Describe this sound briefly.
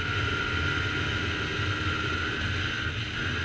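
Yamaha TT-R125L dirt bike's single-cylinder four-stroke engine running steadily under way, its pitch wavering slightly.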